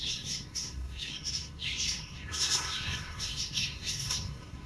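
Birds chirping and squawking in quick, harsh high-pitched bursts, several a second, with one longer buzzy call about halfway through.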